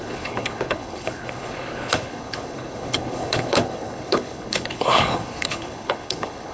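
Scattered sharp plastic clicks and clacks as an old wiper blade's plastic clip is twisted and forced on the metal wiper arm, with the loudest pair of clicks near the middle and a short scrape just after.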